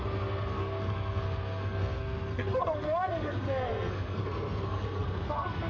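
A steady low rumble, with a person's voice calling out briefly about two and a half seconds in.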